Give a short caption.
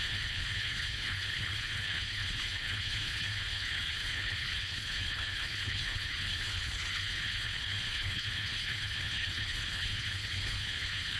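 Touring motorcycle cruising at a steady road speed: the engine runs with a low, even rumble under a constant rush of wind noise on the microphone.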